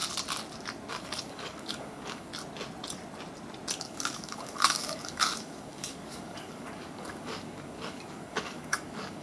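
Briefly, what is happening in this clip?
Close-miked biting and chewing of crispy fried chicken: the battered skin crunches in irregular bursts, with a few louder bites spread through.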